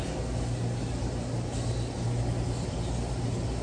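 Steady low hum and rumble of background machinery in a shop, even throughout with no distinct knocks or events.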